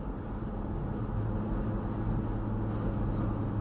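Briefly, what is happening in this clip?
Steady road rumble of a car driving at highway speed.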